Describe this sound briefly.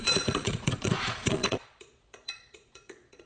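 Wire balloon whisk beating pancake batter in a bowl.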